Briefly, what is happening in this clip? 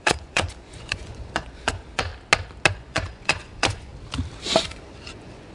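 Small axe taking short, quick carving chops down a split wooden plank stood on a stump chopping block, thinning it into a flat spatula blank.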